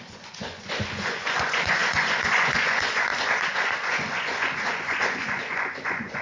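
Audience applauding. The applause starts about half a second in, swells with a few sharp single claps standing out near the middle, then tapers off near the end.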